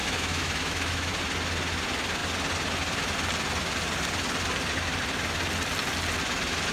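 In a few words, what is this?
excavator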